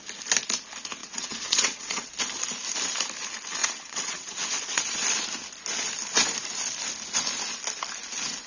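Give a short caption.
Clear plastic wrap around a cardboard parcel crinkling and crackling in irregular bursts as hands grip and turn the parcel over.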